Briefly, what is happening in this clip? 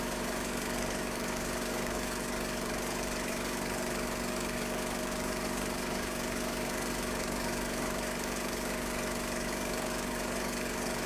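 Steady motor hum with several fixed tones over a hiss, unchanged even across a cut in the picture: the running noise of a film projector while silent home movies are transferred.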